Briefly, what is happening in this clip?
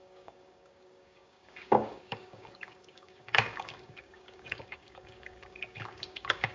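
Soy sauce poured faintly over raw pork pieces in a glass bowl.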